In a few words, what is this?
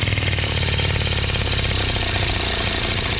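scooter engine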